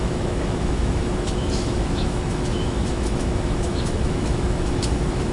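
Steady low electrical hum over background hiss, with a few brief, faint high chirps about two seconds in and a cluster of faint clicks near the end.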